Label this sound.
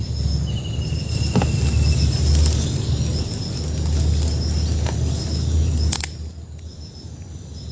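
insects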